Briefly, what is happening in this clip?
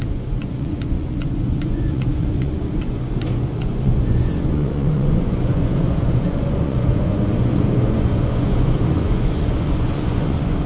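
Cabin sound of a Volvo XC40 B3 driving on a wet road: a steady low rumble of engine and tyres.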